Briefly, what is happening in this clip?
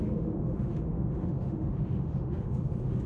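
A low, steady outdoor rumble with scattered faint crackles.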